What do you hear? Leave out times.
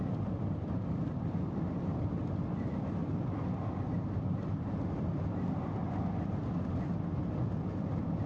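Airliner cabin noise in cruise: a steady, unchanging deep rush of jet engines and airflow heard from inside the cabin.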